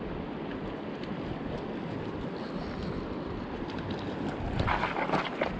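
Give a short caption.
Shallow, rocky mountain river running through a riffle.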